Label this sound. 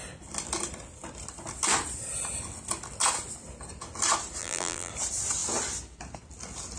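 chisel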